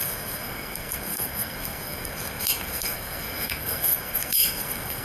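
Metal clicks from an AKC Leverletto lever-lock stiletto being folded shut by hand. A few faint ticks come first, then sharp clicks at about two and a half and three and a half seconds in, with the loudest one near the end.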